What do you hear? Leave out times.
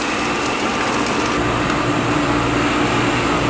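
Beaten eggs sizzling as they are poured into a hot frying pan of browned ground turkey, over a steady low hum.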